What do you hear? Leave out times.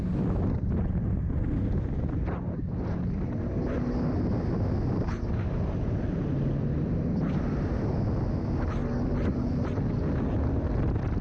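Wind buffeting the microphone over the running Yamaha GP1800R jet ski's engine and rushing water as the craft runs along at speed, the engine note shifting up and down a few times.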